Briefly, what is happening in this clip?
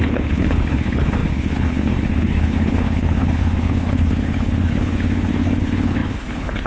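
Moto Guzzi Stelvio's 1151 cc 90° V-twin running steadily at light throttle on a rough gravel track.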